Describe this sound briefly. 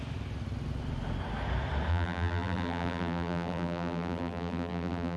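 Urban street noise.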